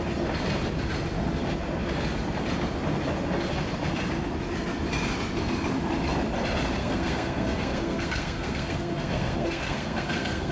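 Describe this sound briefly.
Norfolk Southern mixed freight train's covered hoppers and boxcars rolling past close by, a steady loud rolling noise with the wheels clicking over the rail joints.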